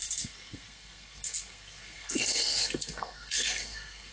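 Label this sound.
keyboard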